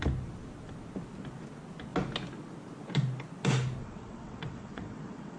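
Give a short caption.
Irregular light clicks and taps, about twenty of them spread unevenly, as parts inside an open Tuff Torq K66 hydrostatic transmission case are pressed and worked by hand to test whether the freewheel mechanism pushes out.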